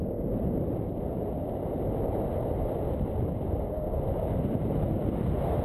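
Wind buffeting the microphone of a selfie-stick camera in paraglider flight: a loud, steady, low rushing noise.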